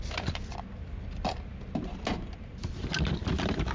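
Hands rummaging in a cardboard box of small odds and ends: the cardboard flap scraping and small items clicking and knocking together, with a quick cluster of knocks about three seconds in.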